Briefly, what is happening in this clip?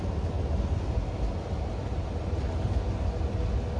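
ATR 72-600 turboprop heard from inside the cockpit during the landing rollout: a heavy rumble of engines and wheels on the runway that eases as the aircraft slows.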